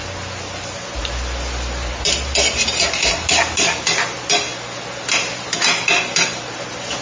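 Metal spatula clinking and scraping against an aluminium wok while stirring vegetables in coconut milk: a quick, irregular run of sharp clinks starting about two seconds in and stopping a little over a second before the end.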